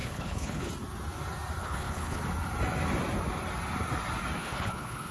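Putzmeister 58-meter concrete boom pump truck running steadily and hard under load while pumping concrete, a continuous low diesel rumble.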